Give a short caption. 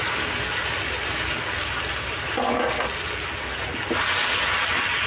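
Canned tuna frying in hot oil with butter and onions in a metal wok.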